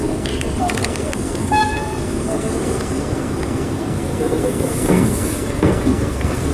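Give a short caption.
Passenger train running, heard from an open window on board.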